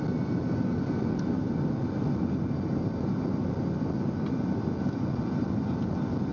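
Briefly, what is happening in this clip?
Boeing 757-200's turbofan engines heard from inside the cabin over the wing: a dense low rumble under steady whining tones.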